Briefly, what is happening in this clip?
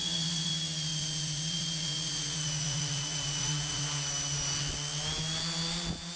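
The three motors and propellers of a Flitetest Batbones tricopter, heard from the GoPro on board, run with a steady multi-toned buzzing whine.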